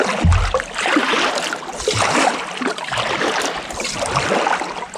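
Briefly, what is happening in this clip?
Kayak paddle strokes: the blades dip and splash in the water in an irregular rhythm, with dripping between strokes.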